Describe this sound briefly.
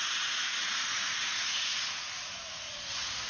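Steam locomotive venting steam through its open cylinder drain cocks as it moves off.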